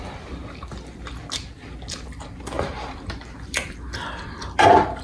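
Close-miked chewing of a mouthful of pizza: soft, faint mouth clicks and squishes. A short louder mouth sound comes near the end.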